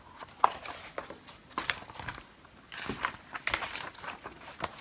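A picture book's paper pages being handled and turned: a string of short, scattered rustles and light clicks.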